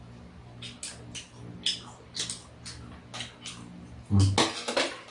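Eating at the table: metal chopsticks clicking against a stainless pan and dishes, with crisp chewing of fried rice-paper rolls. One louder burst of sound comes about four seconds in.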